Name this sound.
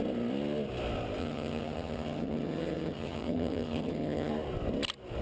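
engine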